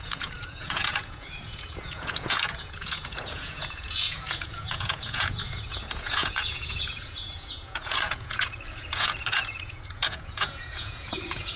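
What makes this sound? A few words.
birds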